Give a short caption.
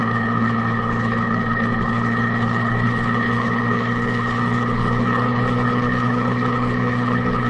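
Suzuki Intruder 125's single-cylinder four-stroke engine running steadily under way.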